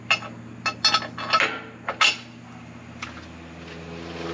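A handful of sharp metal clinks and taps from tools and bolts being handled, over a steady low hum. Near the end a louder, higher drone comes in.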